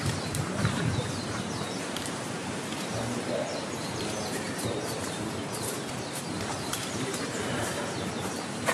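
Outdoor ambience of a quietly waiting crowd: a steady hiss with scattered small clicks, the sharpest about eight and a half seconds in.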